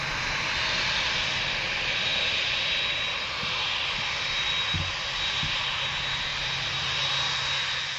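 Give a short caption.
Jet engines of a Boeing 787-9 Dreamliner running at taxi power: a steady rushing hiss with a thin high whine.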